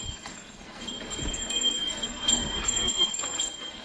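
A small bell jingling on and off with the motion of the ride, over the uneven rumble and clatter of travel on a dirt trail.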